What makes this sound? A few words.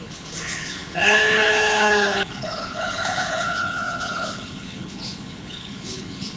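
animal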